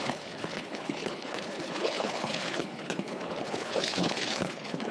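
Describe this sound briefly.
Professional fireworks display going off: dozens of sharp bangs at an irregular pace from shells bursting overhead, over a continuous crackling hiss.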